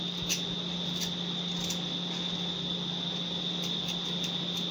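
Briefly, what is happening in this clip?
Kitchen knife scraping and clicking as a sweet potato is peeled by hand, peelings dropping onto a plastic bag, in scattered short ticks. Behind it a steady high-pitched trill like a cricket and a constant low hum.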